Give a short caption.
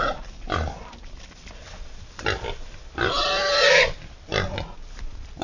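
A pregnant sow squealing repeatedly while men hold and carry it.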